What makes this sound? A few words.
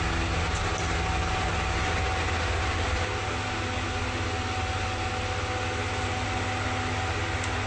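mechanical hum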